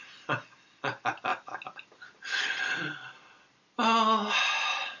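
A man chuckling and murmuring a few indistinct words, with a louder voiced laugh or exclamation about four seconds in.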